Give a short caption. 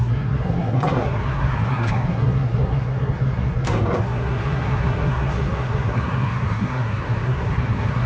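TRAK TRL 1745P lathe running with a steady low hum and a thin high whine.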